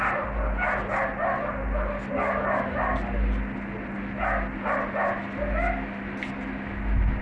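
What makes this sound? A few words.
dog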